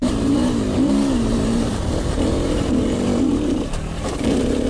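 Dirt bike engine revving hard under load on a steep, loose hill climb, its pitch rising and falling with the throttle. It comes in suddenly about a quarter second in.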